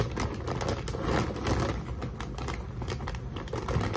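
Funyuns snack bag crinkling as a hand rummages inside it for an onion ring: a dense run of short, crackly clicks.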